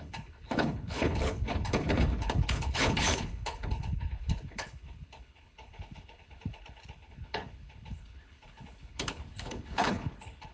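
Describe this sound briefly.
Scattered knocks and rattles of work on corrugated metal barn siding as old saws are fastened to it.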